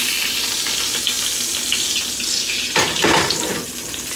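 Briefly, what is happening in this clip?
Salmon sizzling in a hot skillet, the hiss fading as the fish is lifted out. A spatula clicks against the pan.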